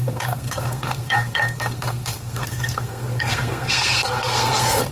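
Chopsticks clicking and scraping against a ceramic bowl in a string of light clinks. About four seconds in, the bowl is tipped to the mouth and a denser stretch of eating noise follows.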